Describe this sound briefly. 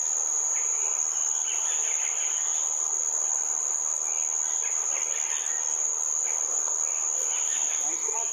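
Insects droning at a single, steady high pitch without a break, with fainter irregular chirps behind.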